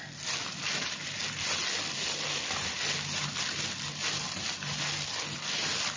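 Thin plastic food-prep gloves crinkling and rustling in quick, irregular strokes as hands massage marinade into raw chicken thighs.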